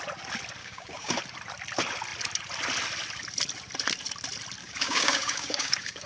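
Shallow muddy pond water splashing and dripping as live fish are tipped from a plastic basket into a clay pot and a hand sweeps through the water, with a louder stretch of splashing about five seconds in.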